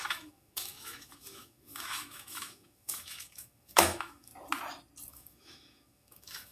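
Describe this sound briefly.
Hands rubbing seasoning into raw pork chops and turning and stacking them on an aluminium tray: irregular wet slaps and rustles of meat against the metal.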